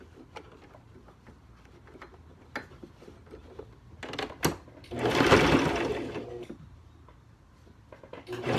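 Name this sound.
sewing machine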